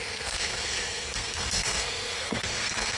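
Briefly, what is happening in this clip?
K'nex slider ball lift running.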